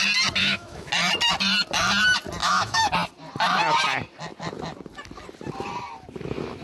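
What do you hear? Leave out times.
A flock of domestic geese honking, many calling over one another at once.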